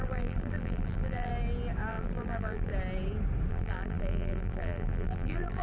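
A woman's voice over the steady low rumble of a car, heard inside the cabin.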